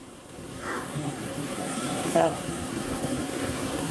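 Steady drone of shipboard machinery and ventilation. It swells over the first second and then holds steady.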